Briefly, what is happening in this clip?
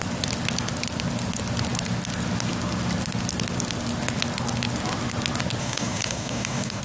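A wood fire crackling.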